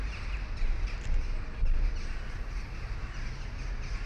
luxembourg, under pont adolphe
Standing under a high valley brigge. The constant sound of the distant traffic above, an ambulance with horn passing by and the sound of big groups of crows that gather in a tree nearby. In the end a big group of crows flying away.
international city scapes - topographic field recordings and social ambiences
18 November 2011, ~10:00